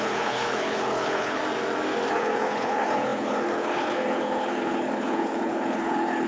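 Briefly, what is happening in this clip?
Racing powerboat engines running at high speed: a loud, steady engine drone whose pitch drifts slowly as the boats run past.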